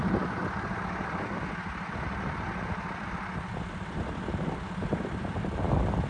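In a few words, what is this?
vehicle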